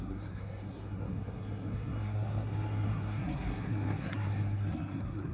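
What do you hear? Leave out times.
A steady low hum, with light rustling and a few sharp clicks from a cat wand toy's paper streamers as the toy is shaken and batted by a kitten.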